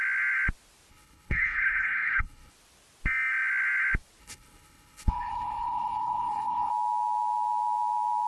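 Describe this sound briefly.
Emergency Alert System tones.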